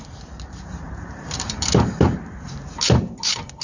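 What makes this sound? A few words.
ratchet wrench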